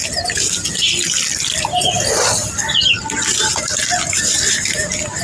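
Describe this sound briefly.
Dry red dirt chunks crumbled by hand, the grains and bits pattering and plopping into a puddle of muddy water in irregular small crackles and drips.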